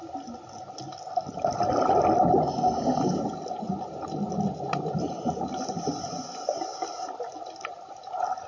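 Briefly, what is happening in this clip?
Underwater recording of a scuba diver's regulator exhaust.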